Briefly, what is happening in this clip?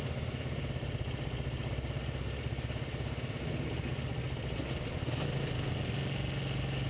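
1980 Honda CB125S's single-cylinder four-stroke engine idling steadily.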